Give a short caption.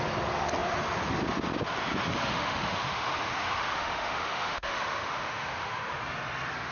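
Steady roar of highway traffic.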